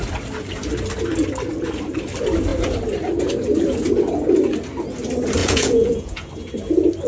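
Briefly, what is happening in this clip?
A flock of domestic pigeons cooing continuously, many low burbling calls overlapping, with a few sharp knocks now and then.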